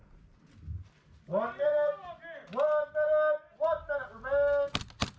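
A person shouting in several long, drawn-out calls, then a few quick airsoft pistol shots in rapid succession near the end.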